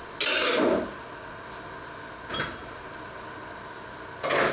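Kitchenware being handled off to one side: a loud clatter about half a second in and another near the end, with a faint knock in between.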